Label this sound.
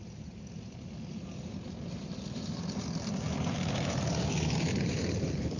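military vehicle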